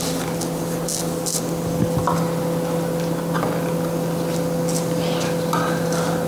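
Hand-turned can opener worked slowly around a can: a few faint, widely spaced clicks and scrapes over a steady low hum.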